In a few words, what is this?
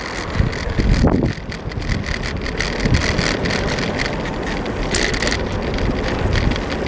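bicycle ride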